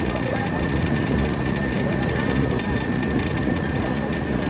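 Steady running noise inside a JR West 115 series electric train travelling at speed: a low rumble of wheels and motors with a thin, steady high tone over it.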